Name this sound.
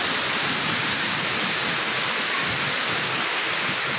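stream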